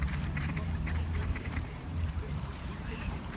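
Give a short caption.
Mallard ducks quacking now and then over a steady low rumble.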